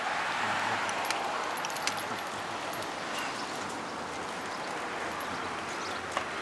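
Steady rushing noise of a bicycle moving along a paved street, with a few sharp clicks.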